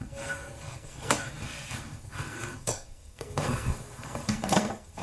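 Ceramic plates and a plastic container lid clacking and scraping against the wooden pegs of a bamboo dish rack as they are handled: a few sharp knocks over light rubbing, the loudest near the end.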